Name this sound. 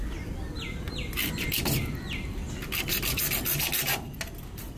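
PVC pipe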